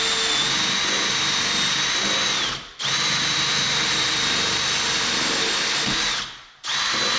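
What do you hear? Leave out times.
Cordless drill spinning a 1-inch hole saw through a jig into a wooden door, cutting the latch bore.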